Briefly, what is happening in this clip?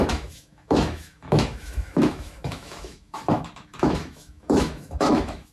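Stiletto heel footsteps on a bare wooden floor.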